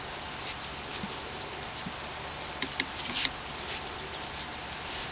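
Steady outdoor background noise with a few faint, short clicks scattered through the middle.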